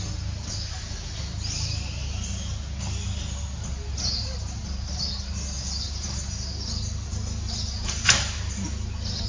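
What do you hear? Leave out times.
Outdoor forest ambience: faint high chirps of small birds or insects come and go over a steady low rumble.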